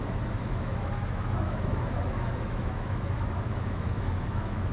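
Steady background din of traffic-like noise and low hum with faint distant voices, and a single sharp click right at the start.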